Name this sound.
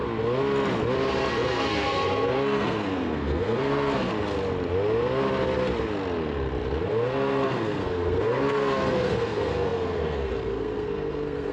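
snowmobile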